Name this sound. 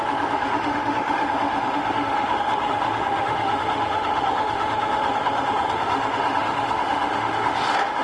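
outboard motor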